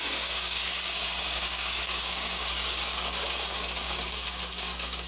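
A sudden loud crash of kitchenware, then a rattling clatter that slowly dies away.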